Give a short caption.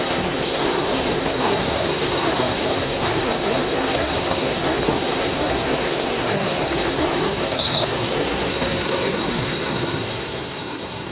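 Air rowing machine's fan flywheel whooshing loudly and steadily under hard rowing.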